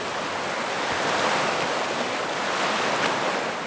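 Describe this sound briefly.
Black Sea surf washing onto a beach.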